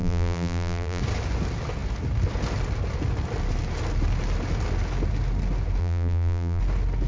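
Heavy rain beating on a moving car, heard from inside the cabin over the steady low rumble of the car on the wet road.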